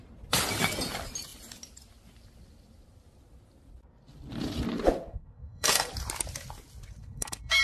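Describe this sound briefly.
A string of separate crashes as objects roll off a wooden ramp and smash onto a tiled floor, several with a breaking, shattering sound.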